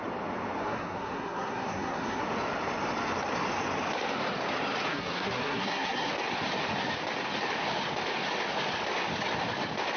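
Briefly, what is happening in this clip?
Passenger train of LHB coaches running past close by: a steady rumble with a rapid, continuous stream of wheel clicks over the rail joints.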